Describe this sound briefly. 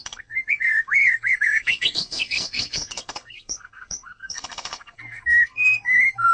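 White-rumped shama singing: a run of varied, rich whistled phrases that slide up and down in pitch, separated by short pauses, with sharp clicks mixed in.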